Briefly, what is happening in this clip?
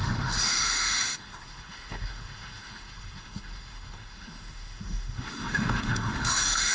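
Scuba diver breathing underwater through an open-circuit regulator.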